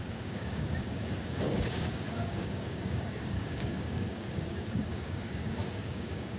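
Passenger train in motion, heard from the open door of a coach as it rolls slowly out of a station: a steady low rumble of wheels on rail, a short louder burst of noise about one and a half seconds in, and a few faint knocks later on.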